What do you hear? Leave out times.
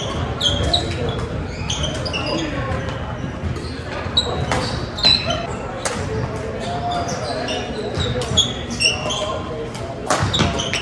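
Badminton doubles rally in a large echoing hall.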